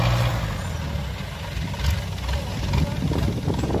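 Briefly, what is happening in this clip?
Engine of a small tracked rice-sack carrier running under load, its pitch rising and falling a few times as the driver works the throttle, with clatter from the tracks.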